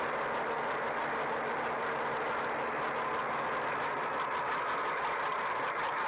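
New Holland 3630 tractor's diesel engine running steadily under load, pulling a heavily loaded trailer.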